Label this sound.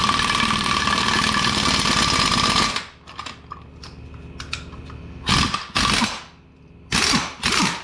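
impact tool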